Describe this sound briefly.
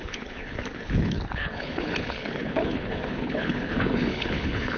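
Mountain bike rolling over dirt and gravel single track: the tyres run over the ground, and the bike rattles and knocks over bumps.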